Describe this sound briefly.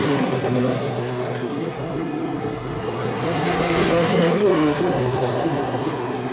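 Race cars passing one after another at full speed along a long straight, about ten in all, each engine note dropping sharply in pitch as it goes by.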